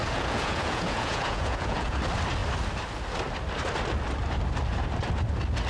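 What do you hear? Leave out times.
Steady wind buffeting the camera microphone, a low rumble with a dense crackling hiss over it.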